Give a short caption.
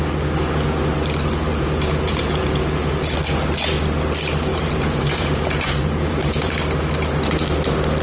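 Foil trading-card pack crinkling and crackling in the fingers as its stubborn seal is worked at.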